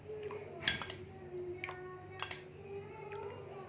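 A metal spoon clinking a few times against a small glass bowl while liquids are mixed. The sharpest clink comes about a second in, with lighter ones near two and two and a half seconds. A faint wavering tone runs underneath.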